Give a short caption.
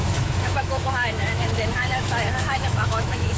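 A woman talking over the steady low drone of a motor vehicle's engine, heard from inside the moving vehicle.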